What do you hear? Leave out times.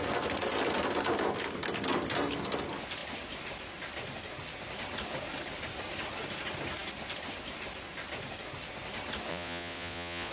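Torrential wind-driven rain lashing against glass in a severe thunderstorm, a loud dense patter that swells and eases.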